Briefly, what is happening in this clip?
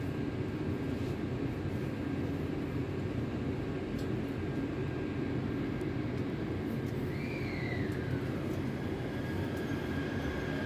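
Taipei Metro C371 train at a station: repeated door-warning beeps.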